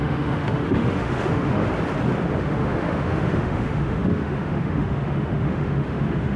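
A center-console motorboat's engines run at speed through rough inlet water, with a steady rush of spray and waves, wind buffeting the microphone, and a few short slaps of the hull on the waves. A heavy splash comes near the end as a wave breaks over the boat.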